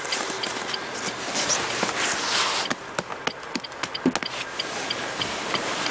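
Footsteps crunching in snow beside the car, followed about two and a half seconds in by a quick run of sharp clicks and knocks. A faint, regular ticking at about three a second goes on underneath.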